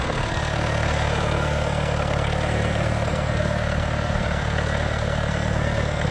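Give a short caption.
Volkswagen Golf VII's 1.6 TDI four-cylinder diesel idling after a cold start at −8 °C, heard first from inside the cabin.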